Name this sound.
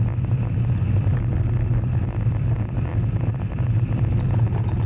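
wind noise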